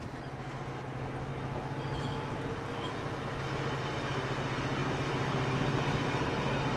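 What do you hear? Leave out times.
Class 55 Deltic diesel locomotive running with a steady engine drone, heard from a carriage behind it together with the train's running noise, growing gradually louder.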